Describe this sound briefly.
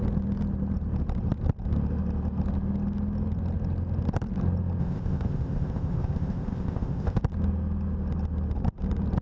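Motorcycle engine running on a gravel road, its low note rising and falling a little with the throttle.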